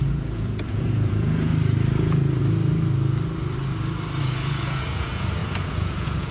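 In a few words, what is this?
vehicle engine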